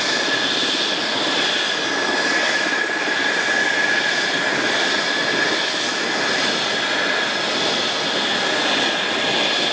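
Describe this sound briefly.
Rolls-Royce Dart turboprop engines of a NAMC YS-11 running at high power with a steady high-pitched whine over a broad roar, as the aircraft begins its takeoff roll.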